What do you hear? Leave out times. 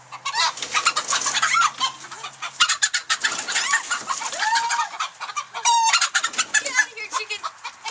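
Chickens in a coop clucking and squawking in quick, overlapping calls.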